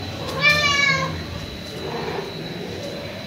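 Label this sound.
cat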